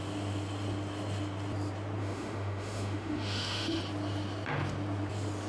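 Marker drawing on pattern paper and a clear plastic French curve rubbing and sliding across the paper as it is moved, with one sharp tap near the end, over a steady low hum.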